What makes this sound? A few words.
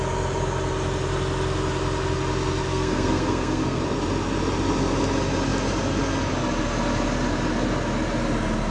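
fire engine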